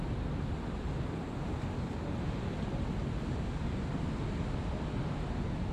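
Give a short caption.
Steady city street noise on a rainy day: traffic on wet roads with a constant low rumble, no single event standing out.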